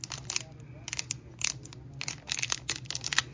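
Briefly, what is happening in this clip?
The foil wrapper of a Pokémon Base Set booster pack crinkling and tearing as it is pulled open by hand.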